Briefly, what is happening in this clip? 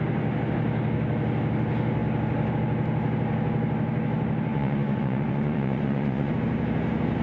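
KiHa 75 series diesel railcar running at speed, heard from inside the passenger cabin: a steady diesel engine drone over the rumble of wheels on rail.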